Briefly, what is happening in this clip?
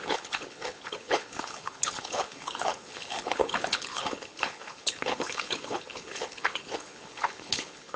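Close-miked chewing of a mouthful of spaghetti in tomato sauce: a dense, irregular run of short wet clicks and smacks.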